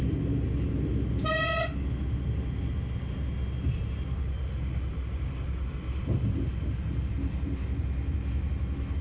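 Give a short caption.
LVT/S diesel railcar running, heard from inside: a steady low rumble of engine and running gear.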